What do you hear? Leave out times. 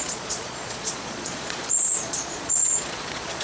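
Small songbirds chirping around a stone birdbath: repeated short, high chirps, with brief bursts of splashing as birds flutter and bathe in the water.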